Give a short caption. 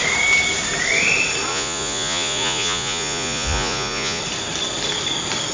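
Tropical forest insects shrilling steadily in several high, even tones.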